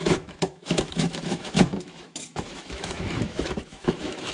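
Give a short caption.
A cardboard parcel being opened by hand: a utility knife scraping through packing tape, and cardboard flaps rubbing and knocking in an irregular run of scrapes and taps.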